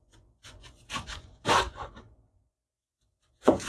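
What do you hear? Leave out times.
Chinese cleaver slicing a red onion on a bamboo cutting board, the blade knocking the board with each cut at an irregular pace.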